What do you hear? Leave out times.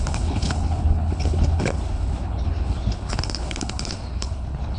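Short clusters of soft clicks and rustles from handling of a handheld phone microphone, over a steady low rumble.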